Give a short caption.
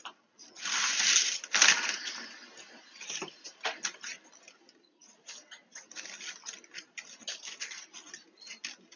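Flat plastic craft wire strips being handled and knotted close up: rapid clicking and crackling as the strips bend and snap against each other.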